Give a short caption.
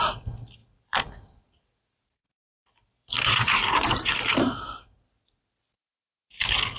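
Bible pages being turned and rustled on a podium, picked up by its microphone: about six separate rustling scrapes with short silences between them.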